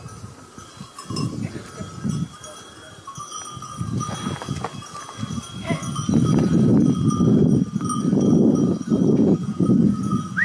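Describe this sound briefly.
Goat bells clinking among a herd of goats.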